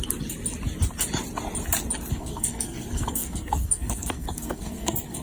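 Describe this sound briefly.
Bulldog licking peanut butter off a finger: an irregular run of wet, sticky mouth smacks and tongue clicks.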